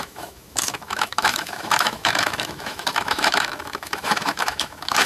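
Clear plastic wrapping crinkling and crackling in small irregular clicks as small figure parts are pulled out of it and handled, with a louder click near the end.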